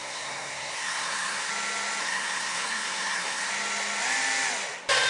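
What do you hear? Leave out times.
Cordless drill boring into the underside of a desktop board.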